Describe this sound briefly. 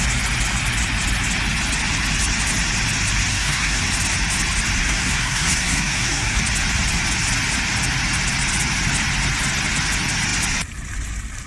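Fountain water splashing steadily into a stone basin over a low rumble.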